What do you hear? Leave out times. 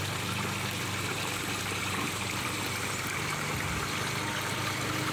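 Backyard pond waterfalls spilling over stone ledges into the pools, a steady trickling and splashing.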